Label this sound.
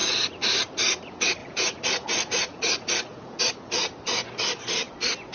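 spray can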